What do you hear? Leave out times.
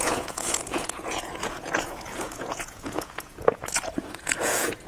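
Close-up eating sounds: biting into and chewing crumb-topped bread dipped in a white creamy dip.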